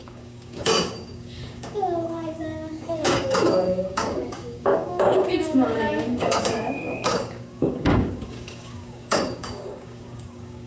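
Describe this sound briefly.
Indistinct voices mixed with sharp knocks and clatter of cups and other objects being handled on a table.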